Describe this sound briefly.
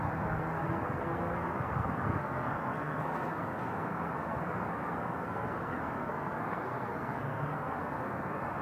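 Steady outdoor background noise: a low, even rumble.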